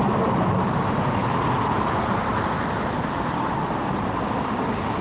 Sound effects > Vehicles
cars passing4
Multiple cars driving on a busy wet asphalt road, 10 to 20 meters away. Recorded in an urban setting in a near-zero temperature, using the default device microphone of a Samsung Galaxy S20+.
car, cars, road, street, traffic